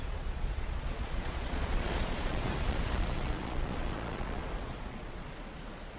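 Water splashing and streaming as a mesh net of eels is lifted out of a bucket, a hissing rush that swells about halfway through and then fades. Wind rumbles on the microphone underneath.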